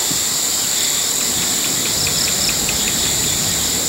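Crickets and other evening insects chirring in a steady high-pitched drone, with a short run of faint chirps about halfway through over a low background rumble.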